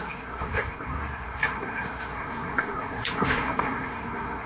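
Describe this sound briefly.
Ramen noodles being slurped.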